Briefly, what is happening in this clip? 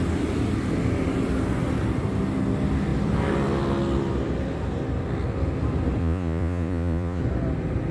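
Road traffic crossing a level crossing: scooters and cars driving past.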